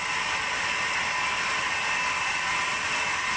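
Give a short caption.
Band sawmill running, its blade sawing through a large teak log with a loud, steady sound.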